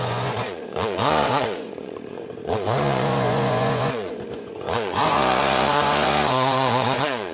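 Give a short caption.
Yamamax Pro mini chainsaw, a small two-stroke petrol saw, revving up and dropping back over and over as it cuts through a log.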